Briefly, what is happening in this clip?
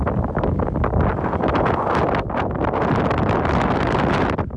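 Strong wind buffeting the microphone: a loud, gusty rush that swells and eases with the gusts.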